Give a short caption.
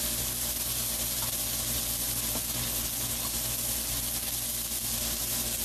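Balls of ground beef for smash burgers sizzling on a hot Blackstone flat-top steel griddle, a steady even hiss with a few faint pops.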